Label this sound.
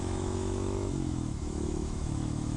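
motorcycle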